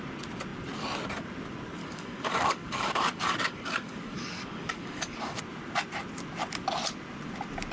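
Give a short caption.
Small metal spatula scraping and lightly tapping as thick epoxy filler mixed with phenolic microballoons is worked into a seam over packing tape: scattered short clicks and scrapes in a few clusters.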